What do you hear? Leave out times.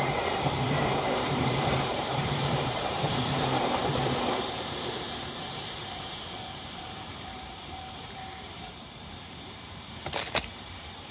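A level-crossing warning bell rings a steady, evenly repeated ding while a JR Kyushu 813 series electric train passes.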